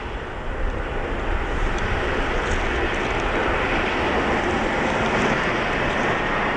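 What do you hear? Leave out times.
LOTOS Kolej 6Dg diesel shunting locomotive running light, its diesel engine running steadily as it approaches and draws alongside.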